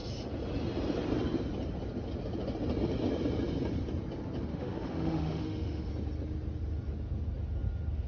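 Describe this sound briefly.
Bilevel passenger rail coaches rolling past on steel rails, a steady low rumble of wheels on track.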